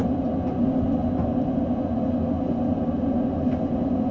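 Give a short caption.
Steady low hum and rumble inside the driver's cab of an S-Bahn electric multiple unit as it draws up and stands at a platform.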